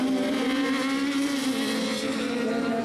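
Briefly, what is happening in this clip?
Several 2000cc sprint-class autocross buggy engines racing at high revs, their pitch repeatedly rising and falling as the drivers accelerate, shift and lift off.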